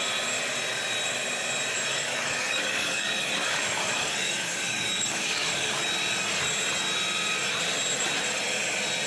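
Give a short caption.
Corded stick vacuum cleaner running steadily, its motor giving a high whine over the rush of suction as the floor head is pushed over tile and a bath mat.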